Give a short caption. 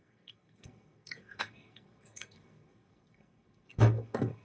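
A person chewing and biting a chicken wing close to the microphone: wet mouth clicks and small chewing sounds at irregular moments.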